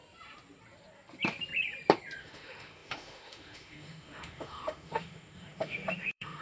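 Chickens clucking in short calls, with two sharp knocks about one and a half and two seconds in, the second the loudest sound.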